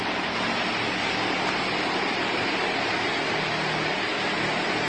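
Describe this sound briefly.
Steady machine hiss with a faint low hum, unchanging throughout.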